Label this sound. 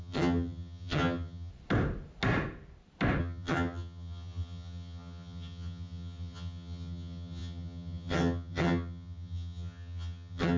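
hammer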